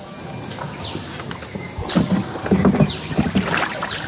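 Water splashing and dripping beside a small wooden boat as a cast net is hauled back in by its rope, in irregular splashes that start about one and a half seconds in. A steady high-pitched hiss runs underneath.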